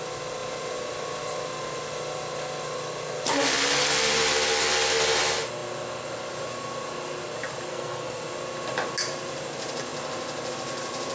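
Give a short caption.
Atlanta 1347MA auto faux tape edge sewing station humming steadily.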